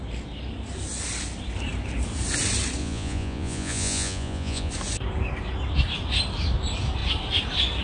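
Several small birds chirping in the trees, tree sparrows among them, with many short chirps from about halfway in. Before that, soft swishes come about once a second.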